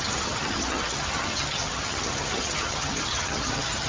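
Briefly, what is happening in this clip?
Heavy rain falling steadily: a dense, even hiss of drops with many sharp individual drop hits.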